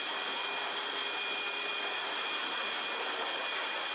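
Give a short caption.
Pet grooming dryer running steadily: a loud, even rush of blown air with a high whine over it.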